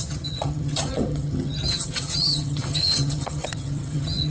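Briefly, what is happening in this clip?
Young pigeons in the nest squeaking in short, high peeps again and again, with fluttering wings.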